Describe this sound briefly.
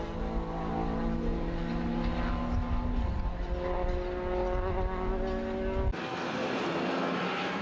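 Fiat Punto Abarth race car's engine revving hard, its pitch repeatedly rising and dropping as it accelerates and shifts through the gears on track.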